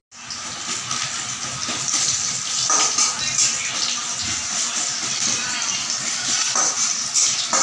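Chopped pieces sizzling steadily as they fry in oil in an aluminium kadai, with a metal spoon stirring and clinking against the pan several times, the clinks coming closer together near the end.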